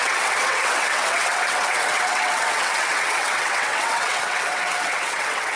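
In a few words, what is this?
applause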